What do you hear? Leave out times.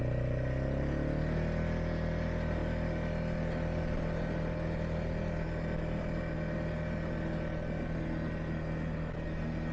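ATV engine idling.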